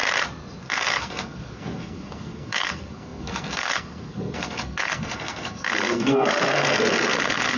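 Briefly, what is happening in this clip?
Press photographers' camera shutters clicking.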